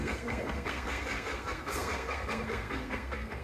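A livestock guardian dog panting faintly and quickly, about four breaths a second.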